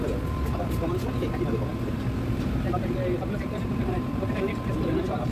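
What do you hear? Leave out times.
Asphalt plant machinery running: a steady loud drone with a low rumble and several held whining tones.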